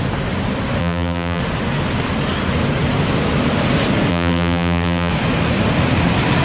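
Steady low outdoor rumble, like distant traffic, with a brief high crackle about three and a half seconds in.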